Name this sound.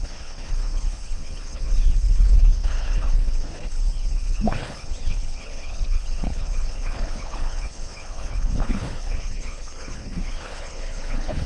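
animal calls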